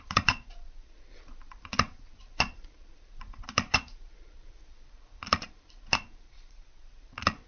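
Arcade push button's microswitch clicking sharply as it is pressed and released, about seven times, some clicks in quick pairs. The button works as an MQTT switch for Sonoff-controlled lamps.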